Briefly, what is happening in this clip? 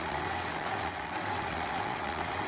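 Tractor engine and farm machinery running steadily, with an uneven low throb underneath.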